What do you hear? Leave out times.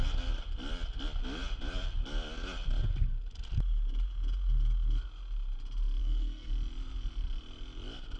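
Enduro motorcycle engine revving up and down in pitch as the bike climbs over rough, rocky ground, with clattering and a low rumble of wind on a helmet-mounted microphone.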